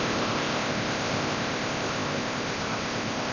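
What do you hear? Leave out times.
Water rushing over cascades on a small mountain river.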